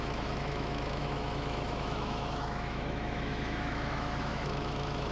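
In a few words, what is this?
lawn mower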